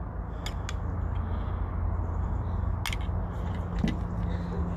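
A few light clicks of tableware being handled, a spoon and jar against crockery, with one sharper knock about four seconds in, over a steady low hum.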